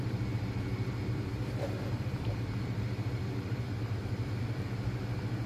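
Steady low mechanical hum, with a faint tick about one and a half seconds in.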